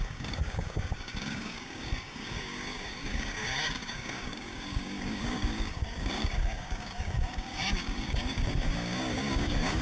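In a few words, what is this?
dirt bike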